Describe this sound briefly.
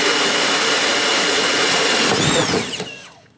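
Cordless drill spinning a hole saw through the plastic wall of a toolbox: a steady motor whine with cutting noise.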